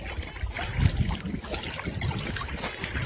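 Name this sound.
water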